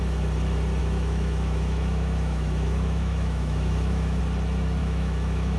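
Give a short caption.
Engine of a Big Red XP portable bandsaw mill running at a steady speed while its band blade saws lengthwise through an oak log.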